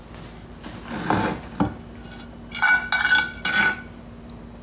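A metal utensil clinking against kitchenware while sauce is spooned over the plated food: a soft scrape, a click, then three sharp clinks that each ring briefly.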